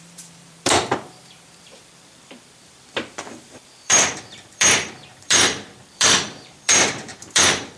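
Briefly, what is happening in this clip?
Hammer blows on a truck driveshaft yoke, driving a U-joint bearing cup through it. First come a few separate strikes and a quick cluster of blows.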